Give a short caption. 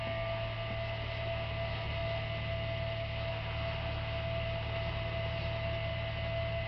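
A steady low hum with a thin, higher steady tone over it.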